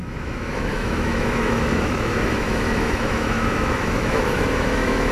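Harley-Davidson Pan America's Revolution Max 1250 V-twin running while riding at speed, mixed with heavy wind rush on the microphone.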